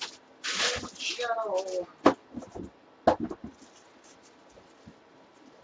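Rustling of plastic packaging as items are handled, then two sharp knocks about a second apart.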